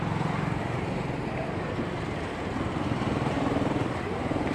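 Street traffic noise with vehicle engines running, and indistinct voices nearby.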